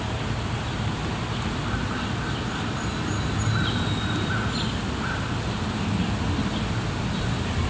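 Backyard ambience: a steady low rumble with a bird calling faintly a few times between about one and a half and five and a half seconds in.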